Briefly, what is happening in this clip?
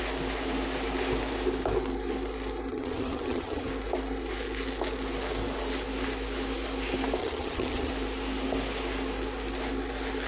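Kimchi fried rice sizzling in a nonstick pan as a spatula stirs and turns it.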